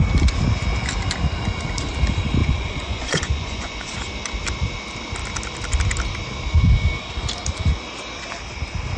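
Light handling clicks and taps from a die-cast toy car being handled and dipped into a plastic tub, with one sharper click about three seconds in and a few soft low bumps near the end.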